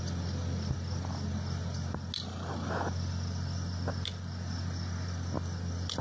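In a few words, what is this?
hoof nippers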